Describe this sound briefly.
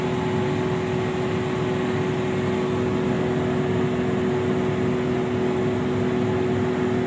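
Electric grinding machine running steadily with a constant motor hum, milling dried red chillies into powder; it starts abruptly.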